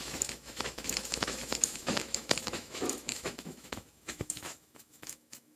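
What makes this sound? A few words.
handling noise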